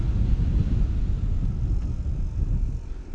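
Riding a Yamaha NMAX scooter at speed: a heavy wind rumble on the microphone with the scooter's engine running underneath, easing slightly past the middle.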